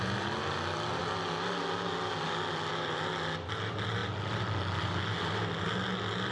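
Several demolition derby cars' engines running and revving together: a loud, steady engine drone whose pitch wavers up and down as the cars drive and push against each other.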